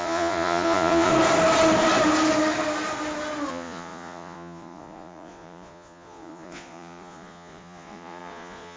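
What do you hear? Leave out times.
Electric RC racing catamaran running at speed: the high-pitched whine of its E-MAX brushless outrunner motor and propeller.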